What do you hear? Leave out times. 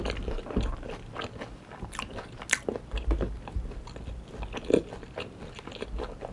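Close-miked eating of sauce-coated Korean fried chicken.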